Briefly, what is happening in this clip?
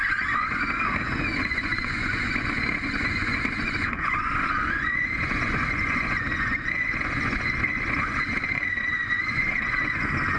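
Small robot's electric drive motors whining, the pitch sliding up and down as it speeds up, slows and turns.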